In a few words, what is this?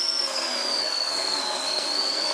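chainsaw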